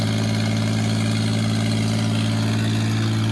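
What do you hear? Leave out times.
Ford F-150 pickup's engine held at high, steady revs through a burnout on dirt.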